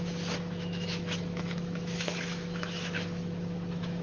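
Paper rustling and brushing as hands handle tags and turn the thick pages of a handmade junk journal, in short irregular scrapes, over a steady low electrical hum.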